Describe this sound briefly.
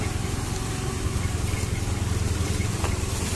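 Motor scooter's engine running steadily while it is ridden slowly over a rough, potholed dirt road, with a few faint clicks.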